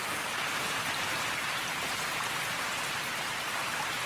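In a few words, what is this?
rain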